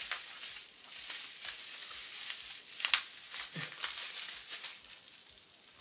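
Clear plastic bubble wrap crinkling and crackling as it is handled and pulled open by hand, with a sharper crackle about halfway through.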